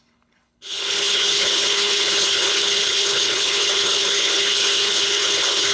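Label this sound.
blender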